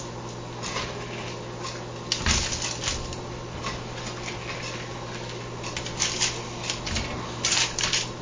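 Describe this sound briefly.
Aluminium foil crinkling in short, scattered bursts as hands move breaded fish fillets around on a foil-lined baking sheet, over a steady low hum.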